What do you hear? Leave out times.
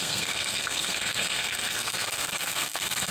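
Food sizzling and spitting in a hot frying pan.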